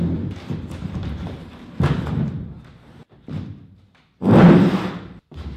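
A large board panel being shoved, tipped and set down on a concrete floor: a string of thuds and scraping knocks, about five in all, the loudest a little past the middle.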